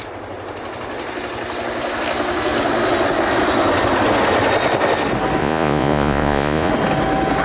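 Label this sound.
helicopter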